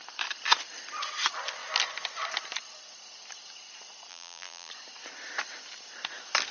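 Footsteps crunching and scuffing on loose gravel and broken rock while climbing down a slope, irregular steps with a few sharper ones near the end, over a steady high hiss.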